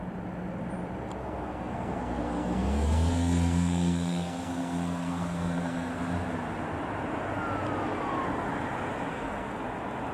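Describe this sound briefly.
Fire engine driving off, its engine a steady pitched drone that fades.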